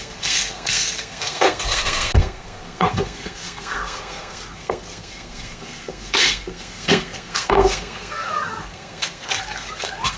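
Kitchen-counter handling noise: a plastic bag rustling near the start, then scattered sharp knocks and taps as a wooden rolling pin and rolled dough discs are moved about on the counter.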